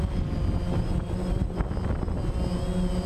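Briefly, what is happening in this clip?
DJI quadcopter's electric motors and propellers running at high speed as it climbs, a loud, steady buzzing hum heard from the camera on the drone itself.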